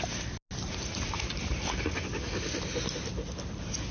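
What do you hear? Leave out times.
A dog panting softly close by, with small rustles and clicks of movement in the grass.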